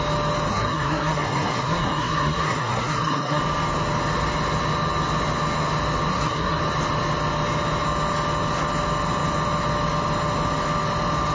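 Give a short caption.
Steady, loud ship engine-room machinery din.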